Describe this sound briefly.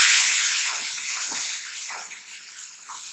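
Chopped tomatoes sizzling in hot oil in a kadai with shallots and tempering spices.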